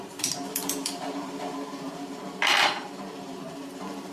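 Small metal parts of a lever espresso machine's group head clinking as they are handled: a quick run of light clicks in the first second, then one louder metal clank a little past halfway.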